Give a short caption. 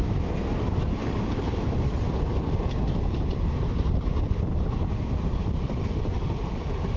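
Two-tone horn of an oncoming Indian Railways diesel locomotive.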